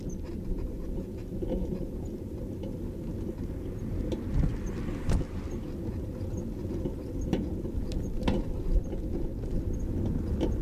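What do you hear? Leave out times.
Rumble and rattle from a camera riding on a moving bicycle: tyres and frame shaking over pavement, a low steady rumble with frequent small clicks and knocks.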